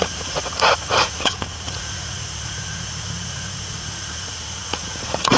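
Handling noise on a hand-held camera: a few sharp clicks and knocks, the loudest about a second in, and a short scraping rustle near the end, over a steady background hiss.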